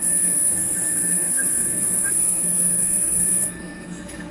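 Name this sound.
ultrasonic soldering iron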